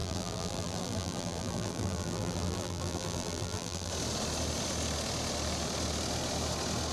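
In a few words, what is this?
thresher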